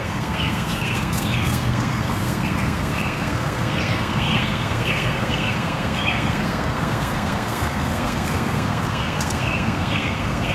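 Outdoor ambience: a steady low rumbling hiss with repeated short, high chirps scattered through it, and one sharp click just before the end.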